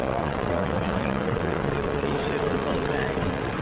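Street noise: a steady hum of passing traffic with one vehicle's engine holding a steady tone through the second half, and faint voices of people nearby.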